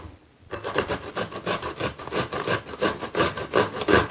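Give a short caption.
Unpeeled cucumber being grated on a flat handheld metal grater.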